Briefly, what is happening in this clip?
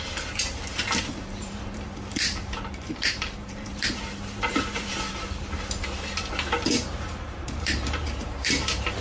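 Wire cutters snipping and pulling insulated wires off a small electrical switch: scattered sharp clicks and small metallic clinks.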